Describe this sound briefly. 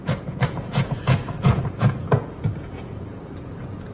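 Chef's knife chopping an onion on a wooden cutting board.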